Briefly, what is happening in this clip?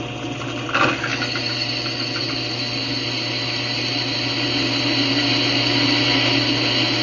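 Drill press running, its freshly hand-sharpened twist bit cutting dry through a steel plate without oil: a steady motor hum under the scraping of the cut.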